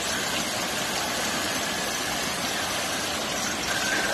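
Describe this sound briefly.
Water rushing over rocks in a small stream, with the thin, steady whine of an ECX Barrage Gen 2 micro RC crawler's electric motor and gearbox cutting in and out as it climbs through the flow.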